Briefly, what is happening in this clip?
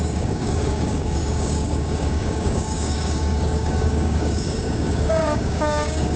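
A WDP4D diesel-electric locomotive's EMD engine humming as it hauls a passenger train at speed, heard from the coach just behind, under dense wheel-on-rail running noise.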